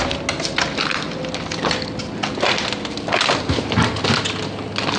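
Footsteps crunching over rubble and broken wood: an irregular series of cracks and crunches.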